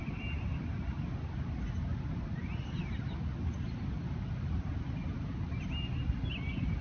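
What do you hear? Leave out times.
Outdoor ambience of a steady low rumble.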